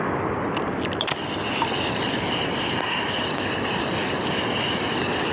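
Steady rush of wind and water on the microphone of a wrapped phone held just above the water, with a couple of light clicks about half a second in. A spinning reel is then cranked, adding a steady whir.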